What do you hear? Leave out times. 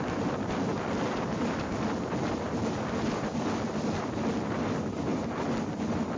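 Wind buffeting the microphone held out of the carriage window of a steam-hauled train running at speed, over the train's steady running noise.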